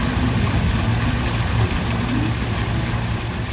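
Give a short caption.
Garden fountain splashing steadily, its jets falling back into a pond.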